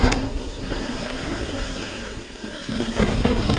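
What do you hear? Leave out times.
Yeti SB140 full-suspension mountain bike riding down a rough dirt and rock trail: tyres rumbling over the ground, with frequent sharp knocks and rattles as it hits rocks and bumps, and a steady low rumble of wind on the handlebar camera's microphone.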